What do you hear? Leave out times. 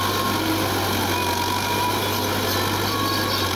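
Tractor diesel engine running steadily under load as it drags a cultivator through a flooded rice paddy during puddling.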